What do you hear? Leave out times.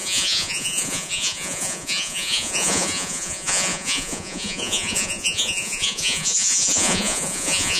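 Small cage birds, canaries and goldfinches, flying about a flight room: repeated fluttering of wings as they take off and land, mixed with short high chirps and twitters.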